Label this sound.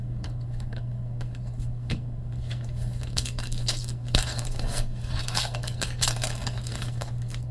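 card pack wrapper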